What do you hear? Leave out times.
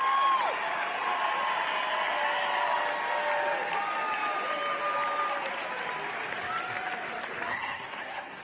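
Concert audience applauding and cheering.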